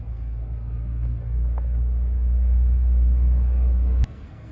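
A deep, loud rumble that swells about one and a half seconds in and cuts off abruptly with a sharp click near the end.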